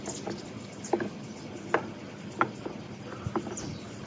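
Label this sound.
wood pieces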